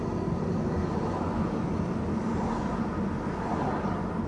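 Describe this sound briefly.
Steady engine and road noise of a car driving slowly in city traffic, heard from inside the cabin through a dashcam microphone.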